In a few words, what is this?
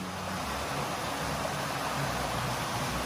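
stream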